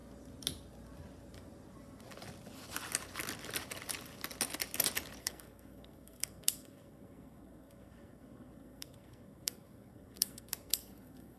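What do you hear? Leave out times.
Plastic pens clicking and rattling against one another as a hand rummages through a fabric zip pencil case, with rustling of the cloth.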